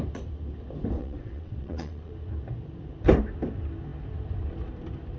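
A few knocks and clicks as a window is opened slightly, the loudest about two and a half seconds in, over a faint steady hiss of rain.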